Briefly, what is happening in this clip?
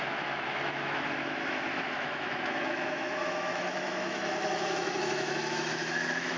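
Heavy diesel engine of a Terra Gator 8133 self-propelled slurry injector running as it drives by, its engine note shifting in pitch as it passes.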